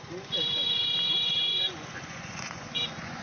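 Vehicle horn: one long, steady honk of about a second, cutting off abruptly, then a short toot about a second later.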